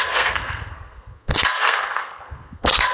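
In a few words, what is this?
rifle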